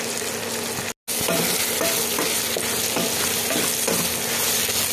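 Olive pieces and spices sizzling in oil in a nonstick kadai while a wooden spatula stirs them, knocking against the pan about twice a second. The sound cuts out for a moment about a second in.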